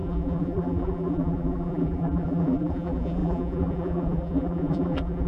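Car driving, with a steady low rumble of engine and road noise heard from inside the cabin. A couple of faint clicks come about four and a half seconds in.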